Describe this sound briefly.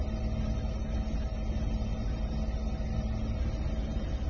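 Helicopter engine and rotor noise heard from inside the cabin: a steady, loud drone with a constant hum.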